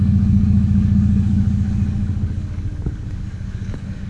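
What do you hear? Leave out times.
Toyota Tacoma 3.5-liter V6 idling through a newly fitted aFe Hi-Tuck aftermarket exhaust, heard from near the tailpipe and underbody.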